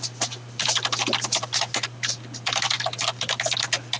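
Typing on a computer keyboard: quick runs of key clicks with brief pauses between them, over a faint steady low hum.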